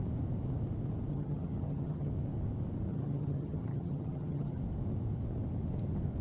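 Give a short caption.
Steady low rumble of a jet airliner's cabin in cruise: engine and airflow noise.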